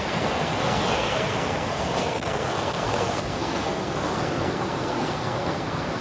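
Sea waves breaking on a rocky shore, a steady wash of surf, with wind blowing.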